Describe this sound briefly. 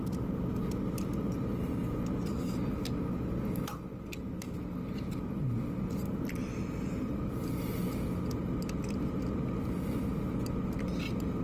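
Scattered light clicks and scrapes of a small plastic computer fan and tweezers being handled.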